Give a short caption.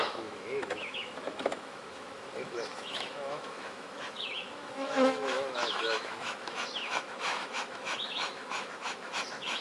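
Honeybees buzzing in a steady swarm around opened hives, with single bees zipping close past the microphone. Scattered knocks and scrapes from wooden hive boxes and frames being handled.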